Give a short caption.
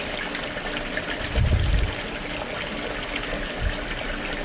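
Water pouring steadily from a PVC pipe into a small fish pond, with a few dull low thumps.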